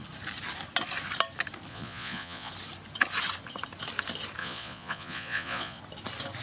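Hands stuffing and rubbing chopped lemongrass, onion and leaves into a whole raw snakehead fish in an aluminium basin: irregular rustling with clicks and knocks against the metal.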